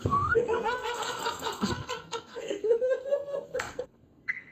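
People laughing for about four seconds, several voices at once, ending abruptly.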